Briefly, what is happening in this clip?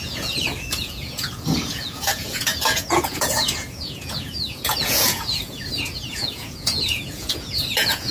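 Chickens cheeping and clucking, a steady stream of short high falling chirps, with scattered sharp clicks like dishes or cutlery being handled.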